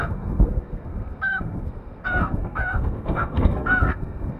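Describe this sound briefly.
Crows cawing.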